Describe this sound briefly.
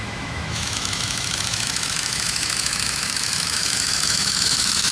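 Radio-controlled 1:18 scale truck chassis driving on a gritty road.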